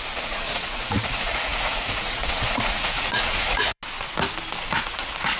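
A string of sharp blows of wood striking wood, such as a wooden stake being pounded or chopped: one knock, then a steady run at about two a second.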